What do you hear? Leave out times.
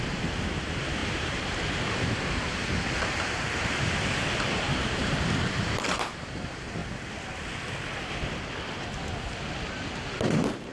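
Steady wind and surf noise on the microphone, broken by sharp bangs of blank gunfire.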